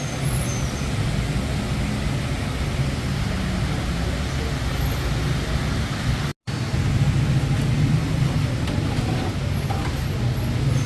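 Steady low background rumble, broken twice by a split second of complete silence.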